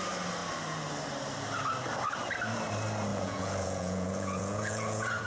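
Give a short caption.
A classic Mini's four-cylinder engine revving up and down repeatedly as it is driven hard through a tight cone course, with tyre squeal at times.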